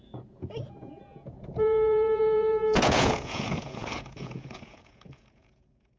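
A series of knocks, then a car horn sounds steadily for about a second before a very loud crash as a falling concrete slab smashes into the car's windshield; the laminated glass crackles as it shatters, fading over about two seconds.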